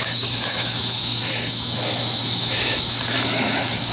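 Insects singing outdoors, a steady high-pitched chorus.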